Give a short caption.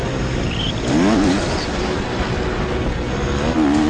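Motocross bike engine under racing throttle.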